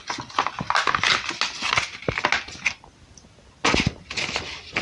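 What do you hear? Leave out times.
Paper envelope rustling and crinkling as it is handled, in two stretches with a short pause between them.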